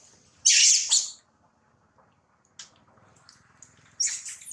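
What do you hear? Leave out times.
High-pitched animal calls.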